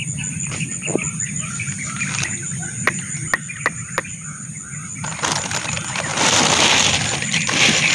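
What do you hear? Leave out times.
Outdoor field ambience: birds calling and chirping over a steady high-pitched drone and a low rumble, with a scattering of single sharp clicks.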